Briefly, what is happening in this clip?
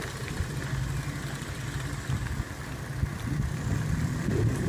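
Steady low rumble of wind and rolling road noise on the microphone of a camera moving along behind a child's bicycle.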